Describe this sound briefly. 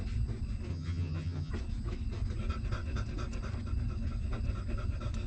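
Mother dog panting steadily while her newborn puppies nurse, with many small wet suckling clicks over a steady low rumble.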